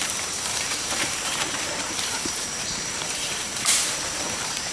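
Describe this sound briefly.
Steady high drone of forest insects, with scattered small crackles of dry leaf litter as orangutans roll and grapple on the ground.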